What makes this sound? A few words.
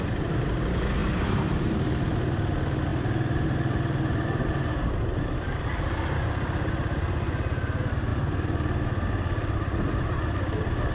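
motorcycle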